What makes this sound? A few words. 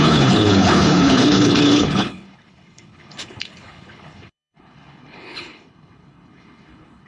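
jet ski engine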